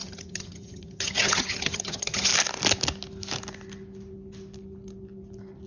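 Wrapper of a basketball trading card pack crinkling and tearing as it is ripped open, loudest in the middle couple of seconds. A few faint ticks follow near the end.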